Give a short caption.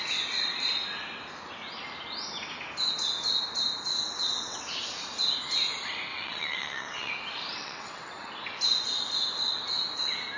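Forest ambience in the evening: several birds singing and calling over one another in a continuous chorus of chirps and trills, over a steady background hiss.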